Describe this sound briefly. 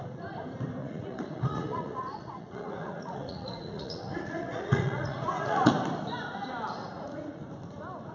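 Basketball bouncing on a gym court amid spectators' and players' voices and shouts echoing in a large hall.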